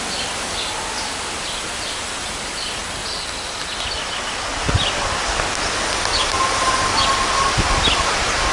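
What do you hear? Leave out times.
Outdoor ambience of wind: a steady hiss with leaves rustling and small birds chirping over and over in short high notes.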